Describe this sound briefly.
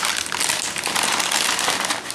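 Crinkling of a foil-lined plastic snack packet as it is tipped and shaken to pour puffed snack rings onto a paper plate.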